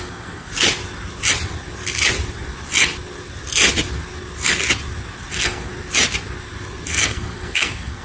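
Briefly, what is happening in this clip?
A purple fibrous sponge being torn apart by hand.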